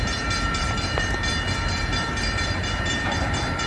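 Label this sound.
crossing bell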